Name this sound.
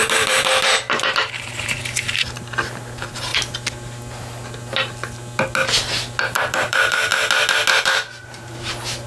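hammer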